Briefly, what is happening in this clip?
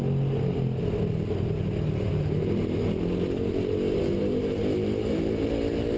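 Motorcycle engine revving up through the gears and easing off in traffic, its pitch climbing several times and dropping back, over steady wind rush.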